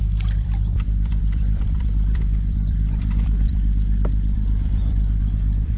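Steady low drone of an engine running at constant speed, with a few faint ticks.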